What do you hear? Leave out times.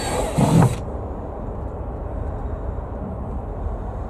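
Cordless drill boring drainage holes through the bottom of a plastic tub.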